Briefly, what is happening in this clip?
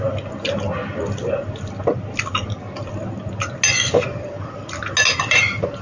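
Metal spoon clinking and scraping against a plate while scooping rice and vegetables.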